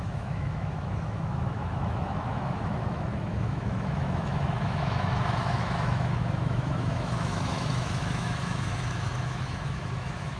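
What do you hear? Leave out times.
Steady low rumble of outdoor background noise, with a softer hiss above it that swells and fades a few times.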